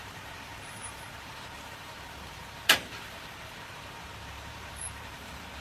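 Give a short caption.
Semi truck with a heavily loaded multi-axle lowboy trailer driving slowly past.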